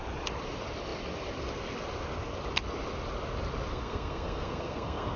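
Steady rush of a river current flowing past rocks, with two short sharp clicks about a half and two and a half seconds in, the second the louder.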